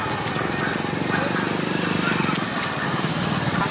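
Motorcycle engine idling: a steady, fast low pulsing, with faint voices over it.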